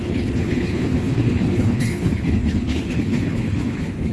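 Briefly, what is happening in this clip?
Double-stack intermodal freight train rolling past: a steady, loud rumble of the loaded well cars on the rails, with clickety-clack of wheels over rail joints, a few sharp clicks and faint wheel squeal.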